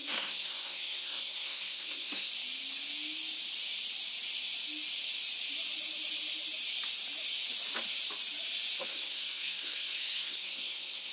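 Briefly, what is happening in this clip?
Steady high-pitched insect chorus, typical of cicadas in tropical rainforest, with a few sharp cracks of twigs and leaf litter underfoot. A few faint, short, low calls are heard here and there.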